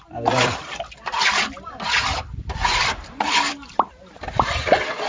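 Rhythmic scrubbing strokes on the wall of a water tank, about eight strokes, a little under a second apart, working off algae. A few short squeaks come near the end.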